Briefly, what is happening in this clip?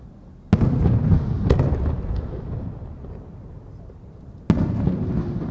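Japanese aerial firework shells bursting.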